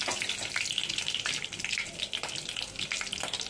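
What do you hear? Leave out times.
Whole spices (bay leaves, cinnamon, cardamom, cloves) sizzling and crackling in hot oil in a nonstick pan while a wooden spatula stirs them.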